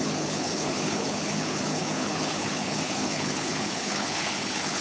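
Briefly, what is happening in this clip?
Boeing 757-200's twin jet engines running at low taxi thrust as the airliner rolls close by and turns away: a steady rush with a whine.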